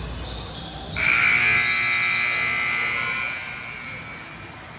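Gym scoreboard buzzer sounding: a loud, harsh, steady horn tone that starts about a second in, holds for roughly two and a half seconds, then fades out.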